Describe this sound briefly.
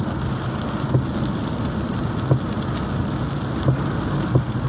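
Heavy rain hitting a car's roof and windshield, heard from inside the moving car, with scattered sharp drop impacts over the hiss of tyres on the wet road and a steady low engine hum.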